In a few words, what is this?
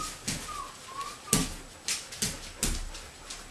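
puppy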